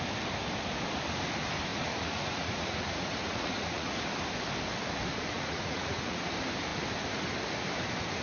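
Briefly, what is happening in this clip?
Waterfall and stream water rushing in a steady hiss.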